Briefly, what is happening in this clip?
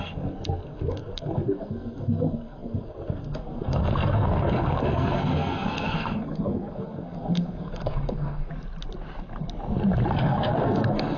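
Scuba diver's regulator breathing underwater.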